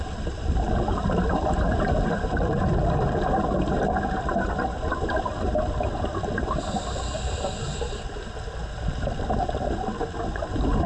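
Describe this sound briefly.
A scuba diver breathing through a regulator, heard underwater.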